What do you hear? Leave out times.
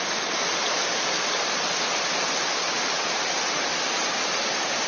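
Shallow mountain river running over rocks, a steady rushing of water.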